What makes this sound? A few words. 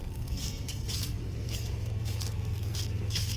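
footsteps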